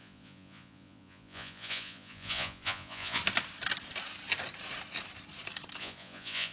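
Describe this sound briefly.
Aluminium foil crinkling and rustling in irregular bursts as it is handled and folded around a cooked beef rib roast, over a low steady hum.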